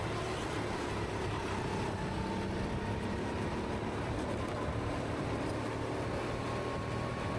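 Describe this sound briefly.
Go-kart engine heard onboard at racing speed.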